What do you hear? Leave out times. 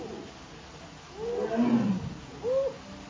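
Sumatran tiger roaring.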